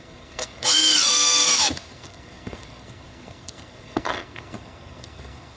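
Cordless drill/driver running for about a second, driving a screw into the lighthead's housing; its whine steps down and falls in pitch as it stops. A short clack follows a few seconds later.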